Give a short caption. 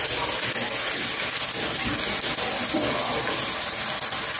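Sel roti batter frying in hot oil in a wok.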